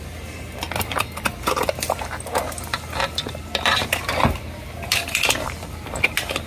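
Metal tongs clicking and scraping against Dungeness crab shells and the steel pot as the boiled crabs are turned over, in scattered light clicks with a busier cluster about three and a half to five and a half seconds in.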